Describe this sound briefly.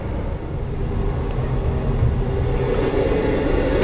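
Inside an Odakyu Romancecar express train on the move: a steady rumble of wheels on the rails.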